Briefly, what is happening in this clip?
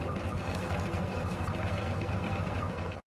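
A steady low engine hum.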